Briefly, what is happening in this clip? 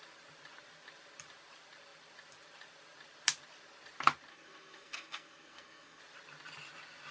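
A few sharp, isolated clicks of flush side cutters snipping the leads of components on a small circuit board.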